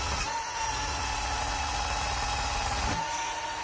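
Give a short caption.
Power drill spinning a wire wheel brush against a cast copper ingot: a steady motor whine with scratchy brushing, cleaning the ingot's surface.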